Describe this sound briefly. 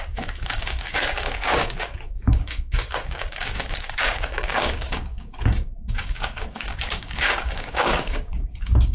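Baseball card pack wrappers being torn open and crinkled by hand: a run of short, irregular crackling rustles.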